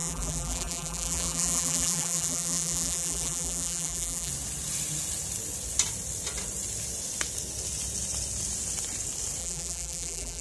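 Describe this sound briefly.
Yellow croaker marinated in sambal sizzling in a wire grilling basket over charcoal.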